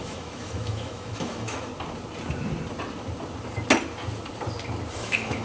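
Low room hum with a few irregular sharp clicks and knocks, the loudest about four seconds in and again near the end; a faint steady low tone begins near the end.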